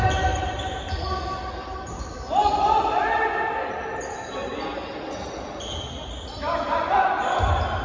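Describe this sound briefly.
Basketball dribbling on a hardwood gym floor, with voices calling out over it, all echoing in a large gymnasium.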